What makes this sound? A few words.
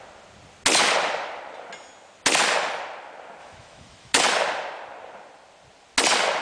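shotgun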